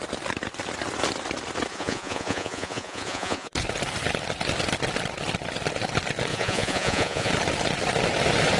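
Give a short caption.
Rain falling on a camping tarp overhead: a dense, irregular patter of many separate drop hits over a steady hiss.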